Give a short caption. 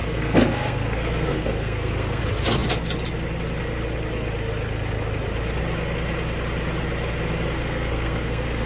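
Old New Holland tractor's engine running steadily, with a few sharp knocks along the way.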